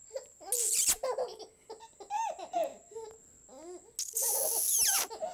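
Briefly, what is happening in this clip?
Baby laughing in short giggles, broken by three louder, high-pitched outbursts of laughter.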